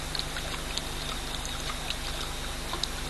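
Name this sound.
lion drinking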